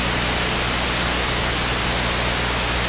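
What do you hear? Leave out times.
Steady, unchanging static hiss with a low hum underneath, typical of the audio track on an analog FPV video link recording. It does not follow the jet's throttle.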